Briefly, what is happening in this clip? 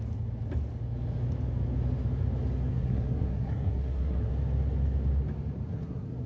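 Scania N230UB double-decker bus's five-cylinder diesel engine, heard from inside on the upper deck, pulling hard in several stretches with its note dropping back between them, over tyre and body rattle.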